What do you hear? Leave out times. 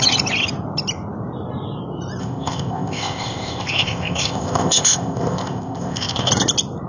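Budgerigars chirping and chattering in scattered bursts of quick, high warbling notes.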